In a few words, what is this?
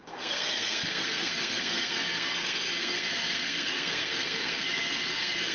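vacuum cleaner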